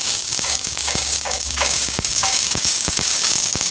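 Dried chiles sizzling in a little lard on a hot comal: a steady hiss with scattered sharp crackles.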